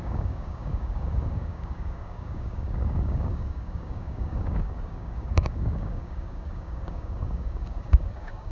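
Wind buffeting a phone's microphone outdoors: a low, gusting rumble that rises and falls, with two short clicks, about five and a half and seven and a half seconds in.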